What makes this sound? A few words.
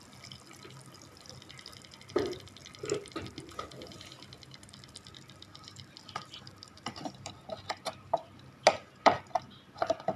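pouring water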